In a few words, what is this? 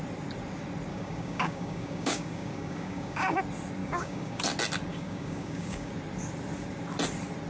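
room tone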